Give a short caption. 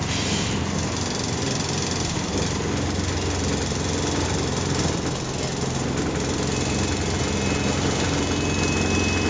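Wright StreetLite bus heard from inside while under way: the diesel engine runs steadily, with rattling from the body and fittings over the road noise.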